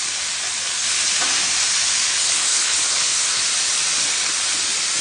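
Steak kebabs sizzling on a hot flat-top griddle while the skewers are turned with metal tongs, a steady hiss that grows louder about a second in as a skewer lands on a fresh hot spot. A faint scrape of the tongs comes soon after, and a small click near the end.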